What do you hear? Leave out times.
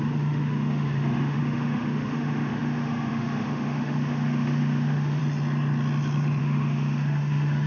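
Thai Seng rice combine harvester running steadily while cutting and threshing rice: a constant engine drone with the whir of the threshing machinery.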